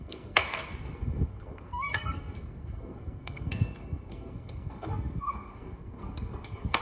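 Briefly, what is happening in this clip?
Metal spoon and chopsticks clinking against ceramic bowls, in scattered sharp clicks.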